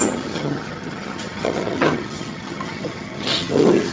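Room noise in a pause between talks: scattered knocks and handling sounds, with a sharp knock about two seconds in and a louder low rumble of movement near the end.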